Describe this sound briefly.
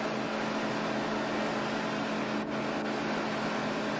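Motorboat engine running steadily under way, a constant drone with an even pitch over a broad hiss.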